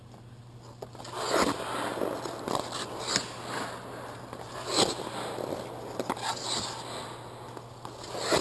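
Hockey goaltender's skate blades scraping and cutting the ice in short, sharp pushes as he moves across the crease. The scrapes start about a second in and come irregularly, one every second or so, over a steady low hum.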